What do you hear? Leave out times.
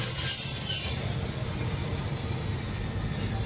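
Workshop noise: a high-pitched whine that slowly falls in pitch.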